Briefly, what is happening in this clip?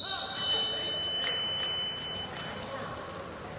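Spectators' voices and shouts in a school gym.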